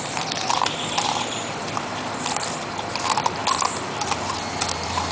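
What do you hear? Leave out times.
A cocker spaniel and a cocker–Labrador mix gnawing kernels off a plain corn cob held for them, with teeth scraping and biting on the cob in irregular crunches and clicks.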